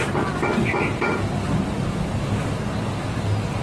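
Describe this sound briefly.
Wooden planks knocking and clattering as they are laid and shifted on a wooden table frame.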